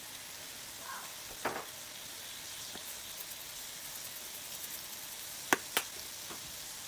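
Pieces of beef frying in a pan of hot oil, a steady sizzle. A utensil clicks against a pan once early and twice in quick succession near the end.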